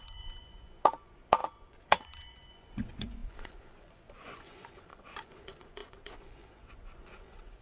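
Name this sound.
hammer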